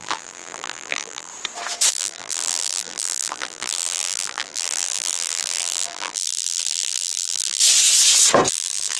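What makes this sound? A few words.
hand rubbing wood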